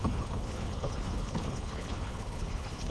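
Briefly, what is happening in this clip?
Water trickling and lapping against a fishing kayak's hull over a low steady rumble.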